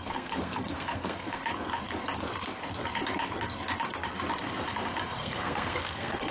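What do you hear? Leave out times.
Metal meat grinder mincing raw meat: continuous crackling and scraping as the meat is forced through.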